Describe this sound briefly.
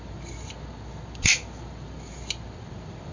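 Automatic knife's spring-loaded blade mechanism clicking as the blade is fired and closed over and over.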